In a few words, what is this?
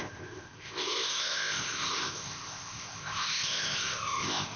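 electric motor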